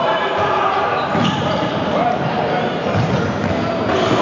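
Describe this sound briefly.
Indistinct shouts and calls from players, with the futsal ball being kicked and bouncing on the wooden floor, echoing in a large sports hall.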